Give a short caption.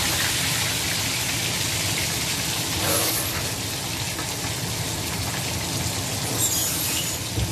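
Whole fish sizzling as it shallow-fries in hot oil in a stainless steel wok.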